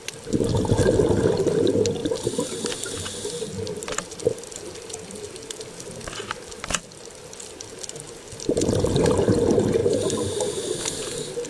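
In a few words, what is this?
scuba bubbles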